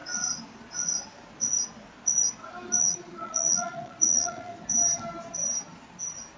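A cricket chirping steadily, about one and a half chirps a second, growing fainter toward the end.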